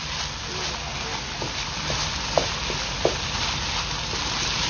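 Chicken keema with peas sizzling in a pan: a steady crackling hiss, with two faint short chirps between two and a half and three and a half seconds in.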